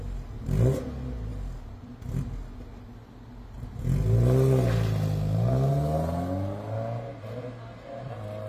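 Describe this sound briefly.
1987 Alfa Romeo Spider 2000's twin-cam four-cylinder through a straight pipe in place of the rear muffler, with long 1965–74 exhaust manifolds.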